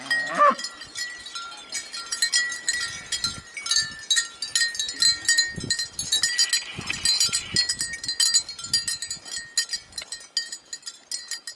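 One rising moo from cattle, then a long run of light, chime-like clinks with ringing high tones.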